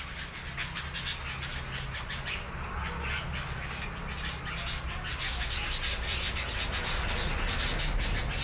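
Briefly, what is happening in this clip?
Common bulbuls calling faintly with short whistled notes, over a dense, steady, rapid ticking chorus and a low rumble.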